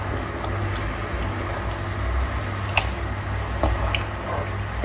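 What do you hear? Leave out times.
Wooden spoon stirring banana chunks and peels in sugar syrup in a pot: soft wet squishing with scattered light knocks of the spoon against the pot.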